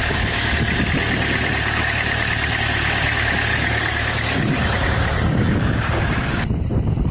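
1991 Honda Accord wagon's four-cylinder engine idling steadily on a cold start after sitting since last year, with a thin steady whir over the engine hum. Near the end the higher hiss and whir stop abruptly, leaving a quieter idle.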